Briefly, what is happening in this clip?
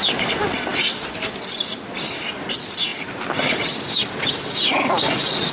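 Baby long-tailed macaque screaming and squealing in distress: a rapid string of high-pitched, rising-and-falling cries, typical of an infant being roughly handled by an adult.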